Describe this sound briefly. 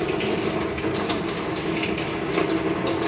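Steady running water at a bathtub, with a sponge wiping the wet tub surface.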